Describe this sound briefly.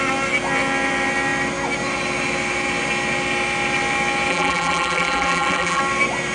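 A DeWalt router on a CNC machine is spinning a 1/4-inch roughing end mill and cutting a pocket in mahogany at a fast 96 inches per minute. It makes a steady high motor whine with cutting noise.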